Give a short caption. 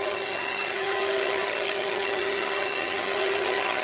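BlitzWolf BW-AR182 cordless stick vacuum running steadily on carpet: a steady motor whine over the hiss of the airflow.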